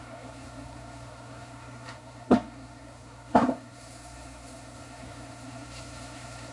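Two sharp knocks about a second apart as kitchen containers are handled at a wooden counter, over a steady low hum.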